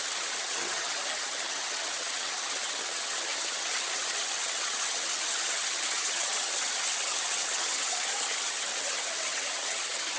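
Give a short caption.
Fountain jets splashing into a basin.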